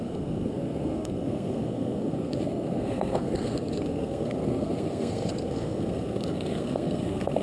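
Shallow estuary water sloshing steadily around a landing net as it is worked through the water to land a hooked bream. One short, sharp sound comes about two and a half seconds in, and two smaller ones come near the end.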